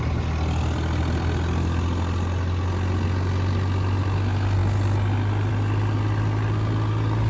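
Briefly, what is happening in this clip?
Swaraj tractor's diesel engine running steadily at road speed, heard from the driver's seat.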